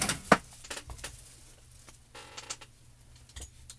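A handful of light clicks and knocks as a heat tool is picked up and handled over a craft mat, the loudest about half a second in, with a few fainter ticks near the end; the heat tool is not running.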